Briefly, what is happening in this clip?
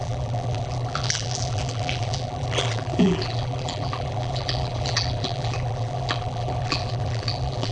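Close-miked eating of crunchy barbecue chicken wings: chewing with wet mouth sounds and many short crunchy clicks, over a steady low hum.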